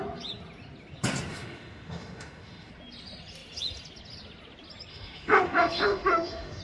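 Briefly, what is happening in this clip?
A dog barking.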